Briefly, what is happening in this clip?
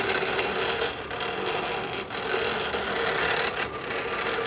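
HP 7470A pen plotter drawing without pause: its stepper motors buzz and whine as the pen carriage sweeps side to side and the grit wheels shuttle the paper back and forth, with short ticks scattered through it.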